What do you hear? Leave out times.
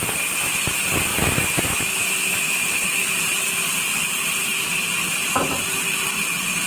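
Large band saw running with a steady high whine while it rips a neem plank.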